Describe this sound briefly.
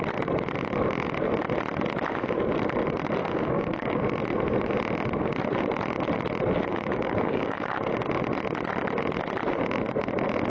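Continuous rattle and clatter of a GT Force Carbon downhill mountain bike bouncing over a rocky dirt trail, with tyre noise and wind on the action camera's microphone blended into one loud, steady din.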